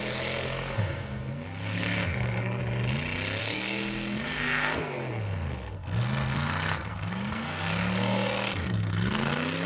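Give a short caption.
Mega truck engine revving hard over and over.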